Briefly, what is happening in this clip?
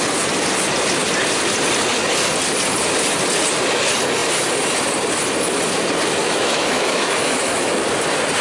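Freight train cars (covered hoppers and boxcars) rolling past close by: a steady rumble of steel wheels on the rails with continuous clatter.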